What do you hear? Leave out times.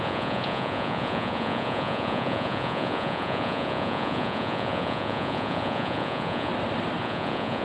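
Heavy rain pouring steadily onto a wet paved yard, puddles and the leaves of potted garden plants: a dense, even rush of water.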